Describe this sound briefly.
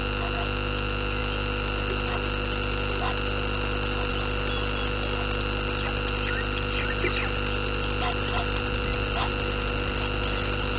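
Steady electrical hum and whine with many held tones from the live camera's audio line, with a few faint short animal calls scattered through it.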